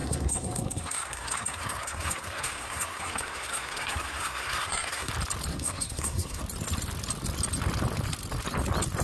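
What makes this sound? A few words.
dog footsteps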